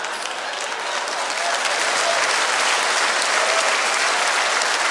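Large theatre audience applauding steadily, a little louder from about two seconds in.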